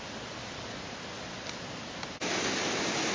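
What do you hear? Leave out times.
Rushing water of a rocky creek and small waterfall.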